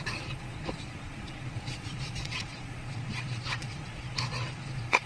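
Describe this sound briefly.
Large knife slicing raw pork on a round wooden chopping board: faint scraping and soft ticks as the blade cuts through the meat.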